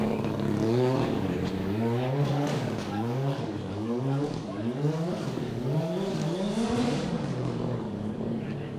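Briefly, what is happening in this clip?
Ford Fiesta rally car's engine revving up and dropping back again and again as it is driven hard, the pitch climbing and falling several times in quick succession.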